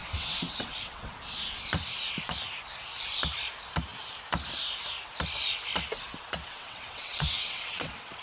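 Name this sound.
hatchet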